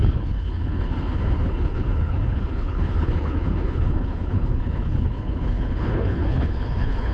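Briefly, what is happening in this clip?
Motorcycle engine running steadily under way, heard from the rider's seat with a steady rush of wind noise.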